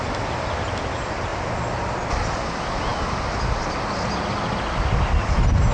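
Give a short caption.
Outdoor ambience.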